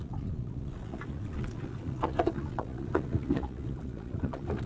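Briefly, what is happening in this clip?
Fishing net being hauled by hand into a wooden boat.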